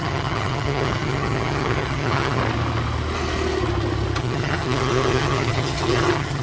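Kawasaki KLX140 dirt bike's single-cylinder four-stroke engine running steadily while cruising, its pitch shifting slightly with the throttle and getting a little louder near the end.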